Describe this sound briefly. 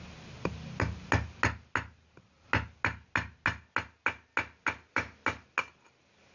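Hammer striking a steel nail used as a punch to drive a pin out of a Honda New Megapro motorcycle drive chain: five sharp metal blows, a short pause.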